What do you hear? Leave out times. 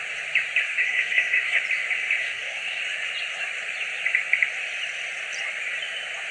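Nightingale singing.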